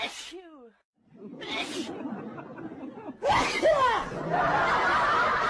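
A sneeze right at the start, then a second short sneeze-like burst about two seconds in, followed by a loud, noisy stretch of voice sounds from about three and a half seconds on.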